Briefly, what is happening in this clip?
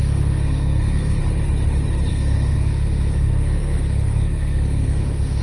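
Car engine idling, a steady low rumble heard from inside the cabin.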